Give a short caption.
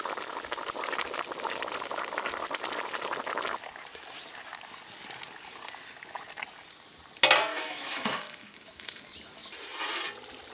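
Mutton curry bubbling and sizzling in a cooking pot.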